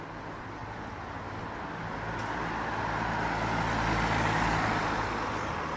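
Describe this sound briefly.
A motor vehicle passing on the street.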